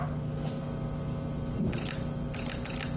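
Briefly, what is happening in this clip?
Camera autofocus-confirmation beeps and shutter clicks.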